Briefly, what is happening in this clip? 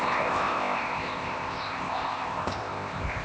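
Outdoor urban background noise.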